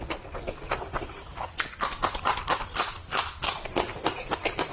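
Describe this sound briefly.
Close-up eating sounds: wet chewing and mouth clicks from big mouthfuls of rice and chicken curry eaten by hand, mixed with the squelch of fingers mixing rice into curry gravy on the plate.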